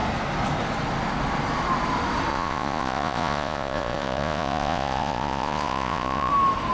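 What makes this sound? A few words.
siren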